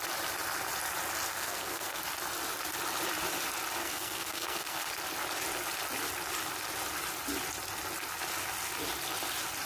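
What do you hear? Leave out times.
Tomato slices frying in olive oil in a frying pan: a steady sizzle with fine crackling.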